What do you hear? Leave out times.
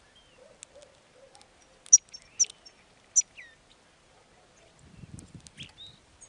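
European goldfinch giving short, high call notes.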